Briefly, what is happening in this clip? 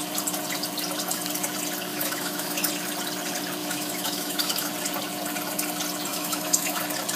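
Aquarium water trickling and splashing with many small drips, over a steady low hum.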